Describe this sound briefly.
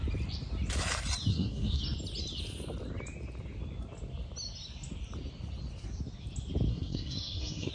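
Small birds chirping over a steady low rumble of outdoor background noise.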